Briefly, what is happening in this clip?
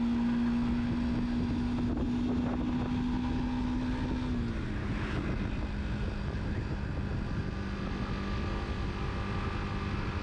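Car driving at a steady speed: an even engine hum over low road and wind rumble. The engine note climbs slowly.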